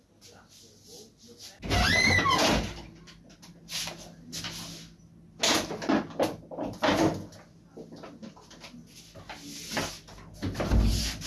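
A loud drawn-out noise about one and a half seconds in, then a refrigerator door being opened, with sharp knocks and clatter of bottles and shelves. The door shuts with a heavy thud near the end.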